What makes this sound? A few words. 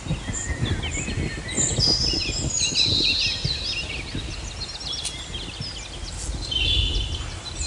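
birds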